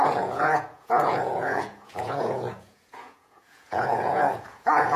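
A dog growling and grumbling in a run of about five drawn-out, wavering growls, each under a second long, with a short pause about two and a half seconds in.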